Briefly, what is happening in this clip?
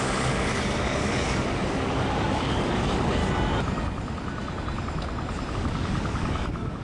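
Street traffic noise with a vehicle engine running, in pieces that cut abruptly from one to the next several times.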